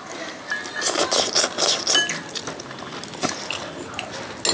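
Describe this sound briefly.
Cutlery and dishes clinking at irregular intervals during a meal: scattered short knocks and clinks of spoons or chopsticks against bowls and plates, a few of them ringing briefly.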